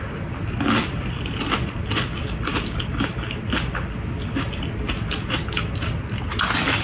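A person chewing a mouthful of tortilla chip: faint, irregular crunches, a little louder near the end.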